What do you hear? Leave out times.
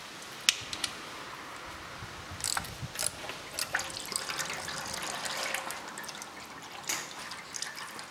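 Leftover transmission fluid trickling and dripping from the edge of a Nissan Qashqai's CVT oil pan as the pan bolts are loosened, with scattered sharp metallic clicks from the socket tool.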